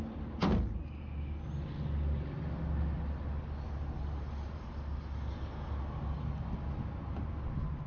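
Steady low rumble like a running motor, with one sharp knock about half a second in.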